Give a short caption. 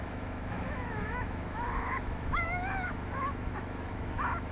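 A starving young puppy whimpering in a string of short, high, wavering cries, with gusts of wind rumbling on the microphone.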